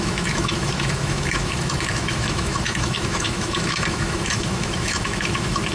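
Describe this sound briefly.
Badgers eating, crunching their food in many irregular small crisp clicks over a faint steady hum.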